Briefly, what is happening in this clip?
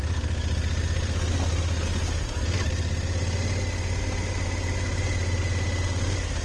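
Yamaha Super Tenere's parallel-twin engine running under way, its note rising and falling with the throttle.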